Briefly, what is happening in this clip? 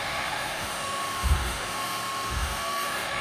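Hand-held angle grinder with a blue abrasive disc running against the steel body of a bottle hydraulic jack, grinding and polishing the metal: a steady motor whine over a harsh hiss.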